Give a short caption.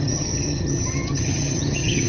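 Outdoor ambience.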